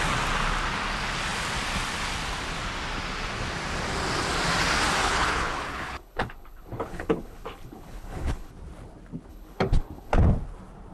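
Road traffic: a steady hiss of passing cars that cuts off abruptly about six seconds in. Scattered knocks and clunks follow, with two heavy thumps near the end.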